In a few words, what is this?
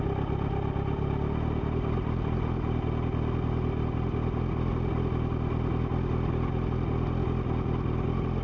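motorcycle exhaust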